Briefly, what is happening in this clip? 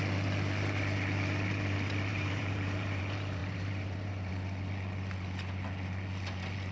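Bombardier C8 tracked snowmobile's engine running steadily under the load of a log sled in tow.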